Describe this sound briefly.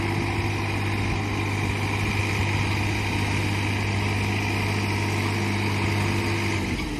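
Sonalika DI 745 III Sikandar tractor's diesel engine pulling a loaded trolley out of a soft field.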